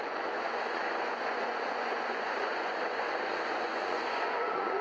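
Shortwave static from an Eton FR250 emergency radio's speaker: a loud, steady hiss with a weak signal buried under it, and a thin steady whistle coming in near the end.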